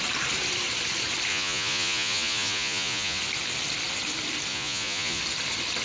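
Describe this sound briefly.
Banana and sweet-potato pieces deep-frying in a wide pan of hot oil: a steady sizzle with a few faint scattered crackles.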